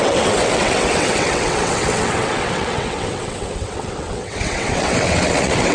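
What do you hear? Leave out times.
Sea waves breaking on a sandy beach and washing up the shore.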